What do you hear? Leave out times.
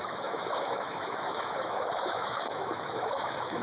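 Shallow rocky creek flowing and trickling steadily, with a few short splashes as hands dip and scoop in the water.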